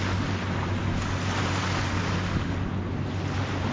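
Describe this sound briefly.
Surf washing on a shell beach and wind buffeting the camera microphone, over a steady low hum.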